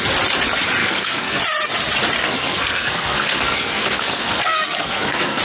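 Automatic LED bulb assembly machine running: a steady, loud, hiss-like machine noise that dips briefly twice, about three seconds apart.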